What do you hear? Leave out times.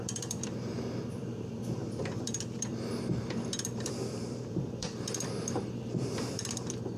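Hand ratchet clicking in irregular runs and pauses as it turns a seal installer tool, pressing a new camshaft seal into its bore. A steady low hum runs underneath.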